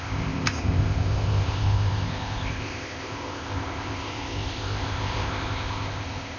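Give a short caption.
Rail locomotive passing close by.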